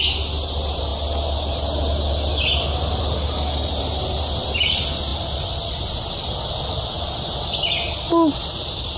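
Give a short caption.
Steady high buzzing of an insect chorus.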